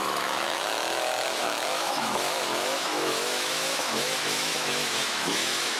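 Rock bouncer buggy's engine revving hard under load as it climbs a dirt hill, its pitch swinging up and down with repeated stabs of the throttle.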